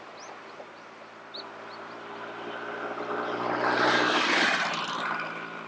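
Vespa 125 ET3 scooter's two-stroke single-cylinder engine approaching, getting louder as it passes close by about four seconds in, then fading as it rides away. A few faint bird chirps come in the first two seconds.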